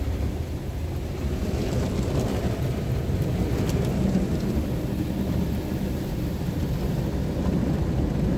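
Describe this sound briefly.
Ryko SoftGloss XS rollover car wash's spinning cloth brushes scrubbing and slapping across the car along with water spray, heard from inside the car's cabin as a steady low rumble.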